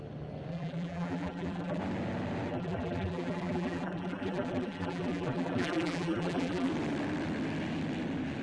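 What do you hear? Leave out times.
Several motocross bikes racing, their engines revving hard together.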